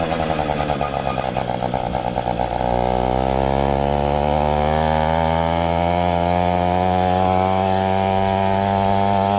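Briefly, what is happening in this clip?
80cc 2.5 horsepower two-stroke motorized-bicycle engine running on the move.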